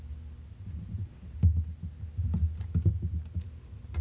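Low thumps and knocks on a lectern microphone, several in the second half, as the lectern and its microphone are handled, over a steady low electrical hum.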